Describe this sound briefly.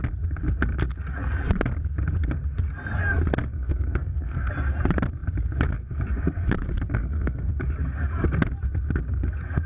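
A racing eight under way at race pace: water rushing past the bow under a low rumble, with regular sharp knocks from the oars and rigging as the crew rows.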